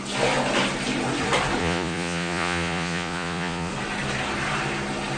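Water poured from a plastic bucket into a ceramic commode bowl, a steady splashing pour that grows louder about half a second in. The pour is a leak test of the freshly seated commode's outlet joint.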